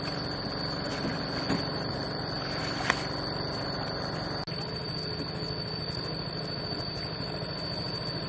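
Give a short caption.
Engine of a small wooden river longboat running steadily as it crosses the water, a constant low drone, with a steady high whine above it and a few faint clicks.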